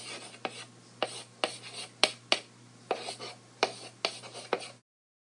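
Chalk writing on a blackboard: short tapping and scratching strokes, about two a second, that cut off suddenly about two-thirds of the way through.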